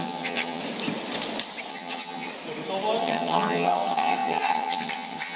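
A fast badminton rally: rackets striking the shuttlecock in a string of sharp clicks, with shoes on the court floor. About halfway through, a rising voice, a shout from a player or the crowd, is heard over the play.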